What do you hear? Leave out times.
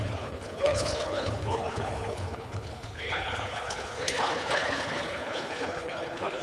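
A basketball bouncing on a hardwood court at irregular intervals, with players' calls echoing in a large, near-empty arena. There are a few short high squeaks.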